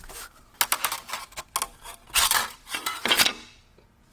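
Rusty steel rip-cut hand saw blade and its wooden handle being handled and taken apart on a workbench: a string of metallic clinks, clicks and scrapes, loudest in two bursts in the second half, then dying away.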